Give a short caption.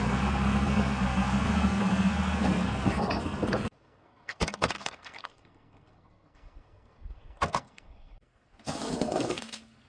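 A car tyre rolling over and crushing one object after another, with cracking, crunching and squishing, each clip cut off abruptly.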